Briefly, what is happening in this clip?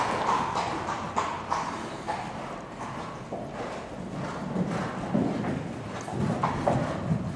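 A horse cantering and jumping on sand arena footing, its hoofbeats in a steady run of dull knocks.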